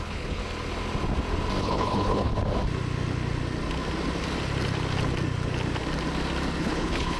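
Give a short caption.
Honda automatic scooter engine running while being ridden along a dirt road.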